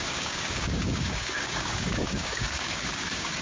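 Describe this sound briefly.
Hail coming down hard: a dense, steady hiss of hailstones pelting the lawn, pavement and house.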